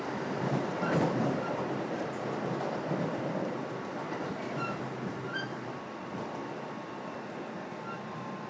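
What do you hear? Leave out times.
Kintetsu 7000 series electric train (set HL07, Mitsubishi IGBT-VVVF) running between stations, heard from inside the car: a steady loud rumble of wheels on rail with scattered knocks from the track.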